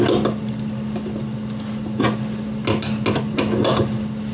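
Two open-end steel spanners clinking against each other and against a CNC router spindle's collet nut while the nut is being tightened on a newly fitted cutter: a few scattered metallic clicks, with a quick run of them about three to four seconds in, over a faint steady hum.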